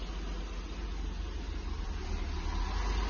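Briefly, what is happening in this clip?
Toyota Alphard's engine idling, heard inside the cabin as a steady low rumble.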